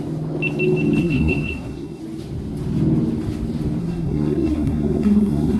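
Low rumble of a vehicle engine running, with a rapid run of short high beeps about half a second in.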